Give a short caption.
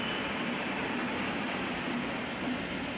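Train running over the tracks, heard from on board.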